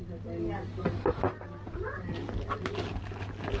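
Cardboard product box being opened and handled, with a couple of sharp knocks about one and a half seconds in. Faint voices in the background.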